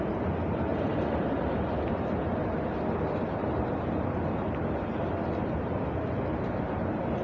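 Steady, even low rumble of background noise, with no distinct events standing out.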